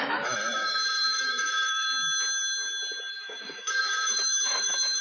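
Telephone bell ringing twice, each ring about a second and a half long with a pause between. Studio audience laughter dies away at the start.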